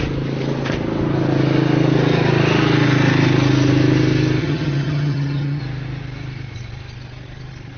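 An engine running steadily, growing louder to a peak about three seconds in and then easing back.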